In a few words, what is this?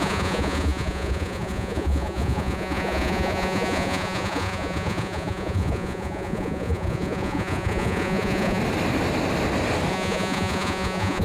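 waves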